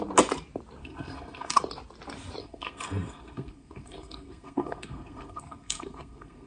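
A person chewing a piece of beef tripe close to the microphone, with irregular wet mouth clicks and smacks; the tripe is "kind of hard", a tough, chewy bite.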